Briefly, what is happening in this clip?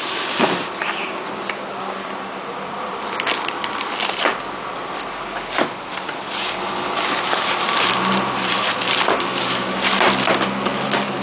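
Packaging being handled while a computer keyboard is unboxed.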